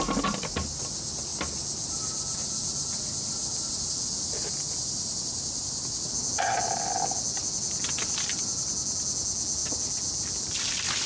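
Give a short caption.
A steady, high-pitched chorus of insects.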